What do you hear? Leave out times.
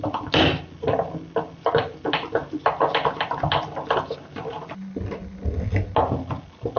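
Close-up clicks, taps and scrapes of small metal hand tools working on an old electric drill being taken apart.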